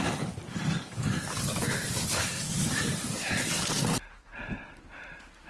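Dog sled running over snow: the runners scrape and hiss over the snow, with hard rhythmic breathing. About four seconds in it cuts off sharply to a quieter stretch of steady rhythmic panting.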